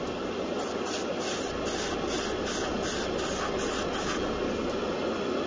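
Airbrush spraying paint, its hiss pulsing on and off several times a second.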